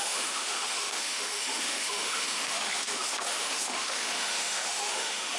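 Water rushing steadily out of a hydronic heating system as a zone is purged of old, acidic antifreeze. A few sharp clicks come near the middle.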